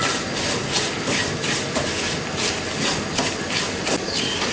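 Spatula scraping and stirring semolina around a nonstick frying pan, a run of short rubbing strokes about two or three a second. The semolina is being dry-roasted in ghee and oil, stirred without pause so the bottom doesn't brown too fast.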